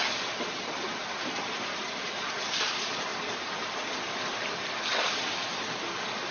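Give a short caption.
Asian elephant rubbing its head against a boulder.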